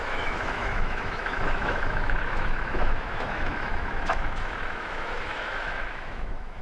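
Outdoor ambience in a car park: wind rumbling on the microphone, with a steady faint whine and a few light clicks. The whine stops near the end.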